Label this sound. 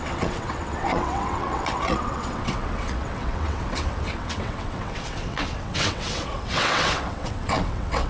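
mallet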